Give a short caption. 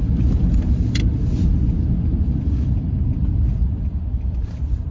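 Car driving along city streets: a steady low rumble of road and engine noise, with a few faint short clicks now and then.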